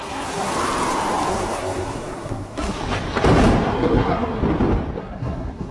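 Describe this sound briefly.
Thunderstorm: after a moment of silence, a sharp crack of thunder opens into a long rolling rumble over rain.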